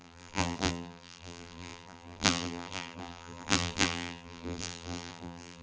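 Boxing gloves smacking into focus mitts during pad work: a quick one-two about half a second in, a single hard strike near the middle, another quick pair a little later, then a run of lighter hits.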